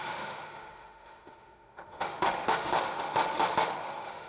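Airsoft guns firing a rapid, uneven string of about ten sharp cracks over a second and a half, starting about two seconds in. A brief noisy hiss comes first.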